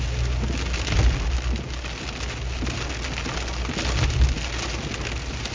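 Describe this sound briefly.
A car driving in rain: an even hiss of rain and wet-road noise over a steady low rumble from the engine and road.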